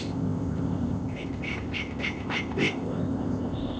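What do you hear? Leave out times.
Birds calling.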